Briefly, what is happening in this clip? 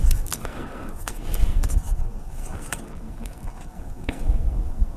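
Backing paper being peeled off a thin wooden deck panel: irregular crackles and small clicks, with a few soft knocks as the piece is handled.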